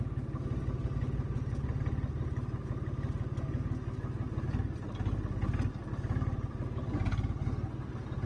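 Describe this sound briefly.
Tractor's diesel engine running steadily, heard from the driver's seat while driving, with occasional knocks and rattles.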